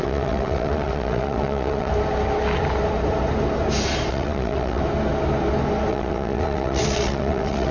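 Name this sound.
dump truck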